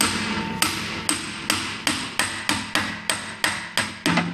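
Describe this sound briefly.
Hammer blows knocking the worn rubber-metal trailing-arm bushing out of the rear knuckle of a Toyota Camry XV40.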